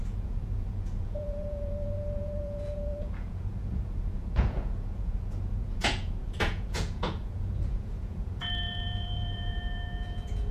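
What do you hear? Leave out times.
Cab interior of an NS Sprinter Lighttrain electric train: a steady low rumble with a short beep, a few sharp clicks and a multi-tone chime.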